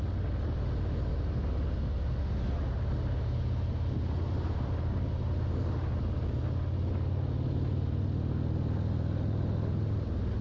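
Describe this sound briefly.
Harley-Davidson V-twin engine running steadily as the motorcycle rides along at road speed, a loud, even low rumble.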